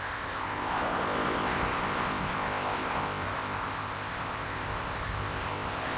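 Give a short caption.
City road traffic.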